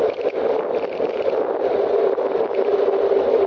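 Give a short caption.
Steady rushing of wind and tyre-on-road noise picked up by a bicycle-mounted camera while riding, with occasional small knocks from bumps in the pavement.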